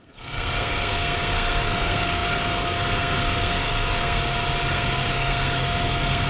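Auralised factory noise: an anechoic factory-noise recording rendered binaurally in a simulated large industrial hall. It plays as steady machinery noise with a constant mid-pitched tone in it, starts about half a second in and cuts off abruptly when playback is stopped.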